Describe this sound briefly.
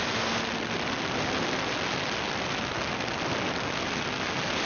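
Onboard sound of an Easy Glider Pro RC motor glider in flight: its electric motor and spinning propeller give a steady hum under heavy wind noise from the airflow over the microphone.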